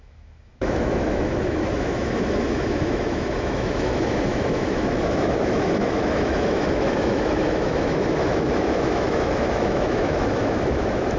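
Steady rushing noise of the seashore, wind and sea, starting abruptly about half a second in.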